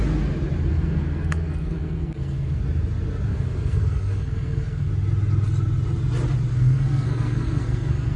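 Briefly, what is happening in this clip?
A steady low engine rumble, like a running vehicle.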